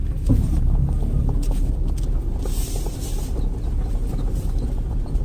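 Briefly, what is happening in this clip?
Jeep Liberty (KJ) crawling up a rough dirt trail, heard from inside the cab: a low engine rumble with irregular knocks and rattles from the body and suspension jolting over the ruts.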